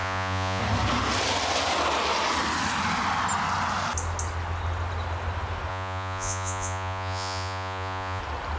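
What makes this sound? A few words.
vehicle, birds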